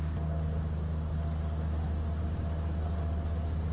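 Motorboat engine running steadily at cruising speed: a loud, even, low drone.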